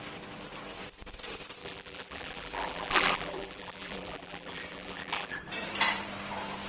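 Metal clanks and scrapes from work on a sheet-steel cement mixer drum, over a steady hum, with two louder clatters about three seconds and six seconds in.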